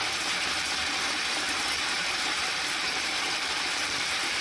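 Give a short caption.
Heavy rain drumming on a moving vehicle's roof and windscreen, a dense, steady rattling hiss, with the vehicle's engine running underneath.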